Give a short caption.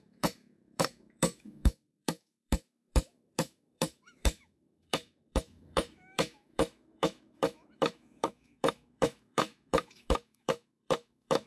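Nails being hammered into split green bamboo slats with a large knife used as a hammer.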